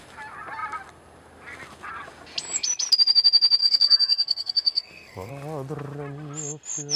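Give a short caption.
Bird calls in the open.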